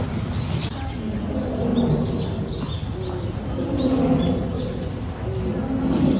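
Small birds chirping, short high calls scattered every second or so, over steady outdoor background noise.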